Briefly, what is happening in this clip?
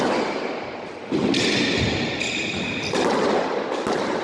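Squash rally.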